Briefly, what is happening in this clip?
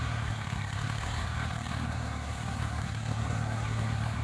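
Swaraj tractor's diesel engine running steadily while it pulls a tiller through the soil, a low, even engine note with no change in speed.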